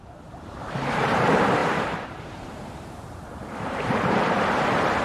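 Sea waves washing in: two swells of surf noise, the first about half a second in and the second building near the end.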